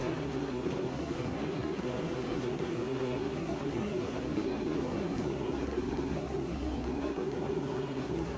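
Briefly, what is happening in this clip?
Cabin sound of a De Havilland Canada Dash 8-400's turboprop engines and propellers running at steady low power while the aircraft taxis: a constant propeller drone with a steady hum over a low rumble.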